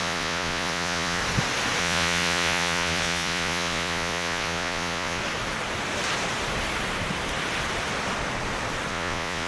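Ocean surf breaking on a sandy beach, a steady wash of waves, with a brief thump about a second in.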